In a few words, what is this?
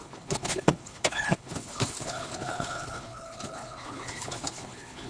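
printer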